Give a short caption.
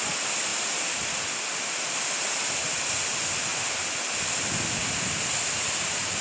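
Waterfall pouring down rock: a steady, even rush of water.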